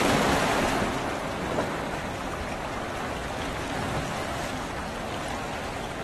Waves and tides, On the rocky coast
Zoom H6 + Rode NT4
23 October 2014, 14:41